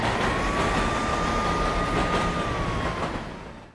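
Street traffic noise with a siren that rises, holds for about two seconds and falls away, the whole thing fading out near the end.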